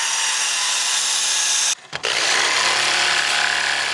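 Compact circular saw running as it plunge-cuts into a wooden board. About two seconds in it stops abruptly, and a jigsaw takes over, buzzing steadily as it cuts out the notch.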